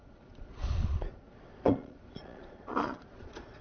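Small shifter parts being handled and set down on a steel workbench: a few brief rustles and knocks, the sharpest a single click a little under two seconds in.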